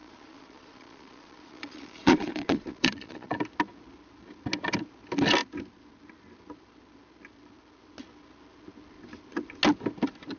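An eagle moving in its stick nest close to the nest-cam microphone: three bursts of sharp cracks and knocks from the sticks, about one and a half seconds in, around four and a half seconds in and near the end. A steady low hum runs underneath.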